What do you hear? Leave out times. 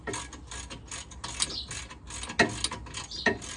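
Hand ratchet clicking rapidly as it winds out the front Brembo brake caliper's 21 mm double-spline bolts.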